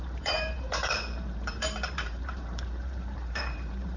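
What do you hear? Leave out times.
Wooden spatula knocking against a metal wok: several short, sharp clinks with a brief ring, spaced irregularly.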